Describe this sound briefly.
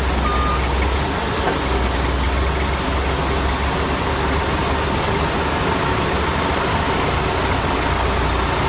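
Aircraft tow tractor's reversing alarm beeping steadily at one pitch while the tug backs up with a helicopter in tow, over the low drone of its engine.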